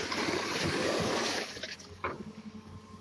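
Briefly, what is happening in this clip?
Excavator bucket dumping wet laterite rock and muddy water into a steel dump-truck bed.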